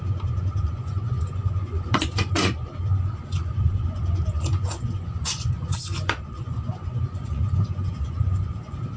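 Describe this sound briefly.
Close-up eating sounds: a metal spoon and fork clinking and scraping on a plate, with chewing.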